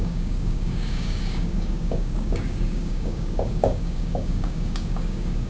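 Steady low electrical hum with a few faint scattered clicks, a short scratching hiss about half a second in and a sharper click near four and a half seconds in.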